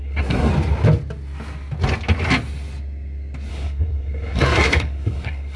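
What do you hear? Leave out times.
Plastic fridge drawers and shelves being handled: a series of short sliding scrapes and rattles.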